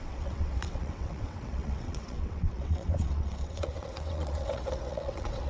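Garden-scale model train running on outdoor track: scattered light clicks of wheels and track, with a steady low rumble and a faint hum that comes in about four seconds in. A single sharp low thump about halfway through.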